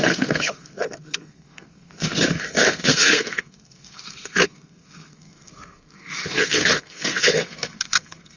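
Boots crunching on snow and slushy ice in three short bursts, with a few sharp clicks between them.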